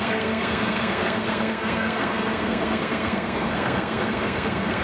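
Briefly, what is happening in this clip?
Freight train of oil tank cars rolling past: a steady rumble of steel wheels on the rails with a rhythmic clickety-clack.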